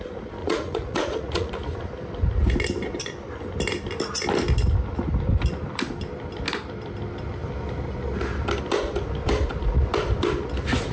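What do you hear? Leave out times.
Irregular clicks, clinks and knocks of hard plastic spoons and a thin aluminium disc being handled on a desk fan, over a faint steady hum.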